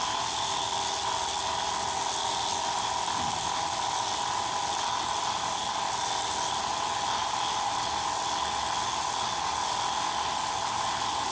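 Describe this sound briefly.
Corded electric grooming clippers running with a steady buzz as they shave a Persian cat's long fur.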